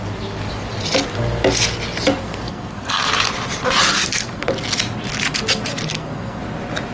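Paper baking liners crinkling and rustling as mini cheesecakes are lifted out of a metal muffin tin and set into a plastic container, with light taps and clicks against the tin and the plastic. The crinkling is longest a little past the middle.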